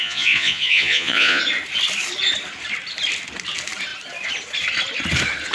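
A hand rustling and crackling through chopped maize silage and the plastic bag sheeting around it, with a dull bump near the end.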